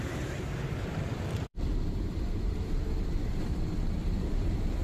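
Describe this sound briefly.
Steady rumble of a moving angkot minibus heard from inside its cabin.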